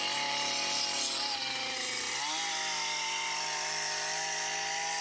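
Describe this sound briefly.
Two-stroke chainsaw carving into a log at high revs. The engine pitch wavers as the chain bites into the wood.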